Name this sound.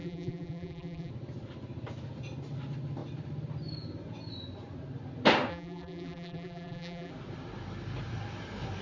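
rumble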